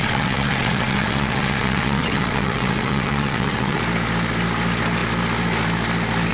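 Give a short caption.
Ferguson FE35 tractor's four-cylinder engine running steadily.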